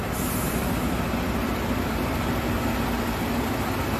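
Diesel semi truck idling: a steady low hum under a rushing noise.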